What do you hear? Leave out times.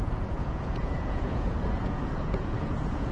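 City street ambience: a steady, uneven low rumble with a fainter hiss above it.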